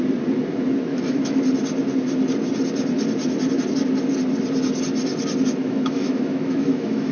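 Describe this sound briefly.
Flat paintbrush scrubbing oil paint in runs of quick, scratchy strokes with short pauses, over a steady low hum.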